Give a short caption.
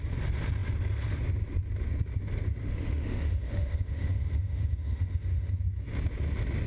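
2020 Honda Africa Twin's 1084 cc parallel-twin engine running at a steady cruise on the road, mixed with heavy wind rush on the microphone.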